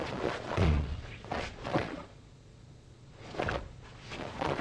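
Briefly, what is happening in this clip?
Karate gi snapping and bare feet thudding on the mat with the blocks, strikes and steps of a Pinan kata: a run of sharp snaps and thuds.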